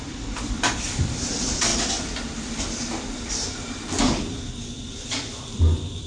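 OTIS Gen2 traction lift doors sliding shut after a button press, with several clicks and knocks as the door mechanism runs and the doors meet. Near the end a low hum comes in as the lift car starts to move.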